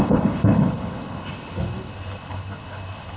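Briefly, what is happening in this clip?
Fireworks shells bursting a few kilometres away.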